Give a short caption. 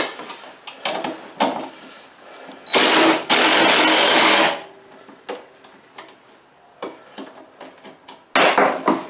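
Bolts being taken out of a mower seat's steel mount: clinks and knocks of a wrench on metal, broken by short runs of a Craftsman cordless impact driver.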